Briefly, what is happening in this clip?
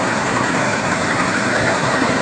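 Flour mill (chakki) grinding machinery running with a loud, steady mechanical drone.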